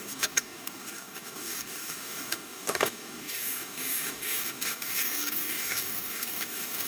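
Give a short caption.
Benchtop wood lathe spinning a block of wood while a hand-held turning tool cuts it.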